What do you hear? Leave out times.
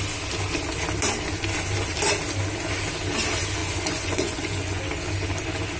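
A spoon stirring raw-mango pieces in bubbling jaggery syrup in a steel kadai, over a steady sizzle as the syrup cooks down on high-medium heat.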